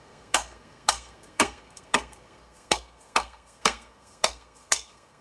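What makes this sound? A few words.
hatchet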